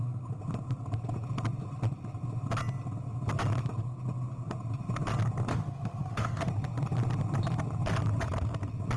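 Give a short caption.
Rover 3.5-litre V8 of a Bowler Tomcat Land Rover running hard, heard loud from inside the cabin and overloading the camera's microphone.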